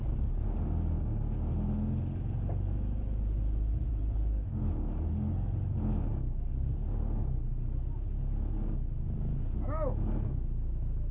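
Fishing boat's engine running steadily under way, a loud, continuous low drone.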